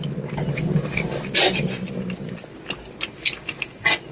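Cat licking a paste treat from a squeeze tube, with wet smacking and small lapping clicks and one sharper click about one and a half seconds in.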